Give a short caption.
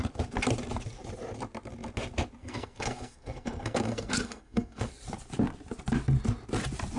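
Cardboard diorama wall pieces being folded and handled: repeated scrapes, rubs and light taps of cardboard, with a few sharper knocks.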